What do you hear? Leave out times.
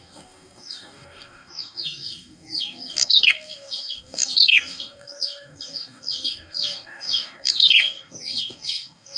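Prenjak singing.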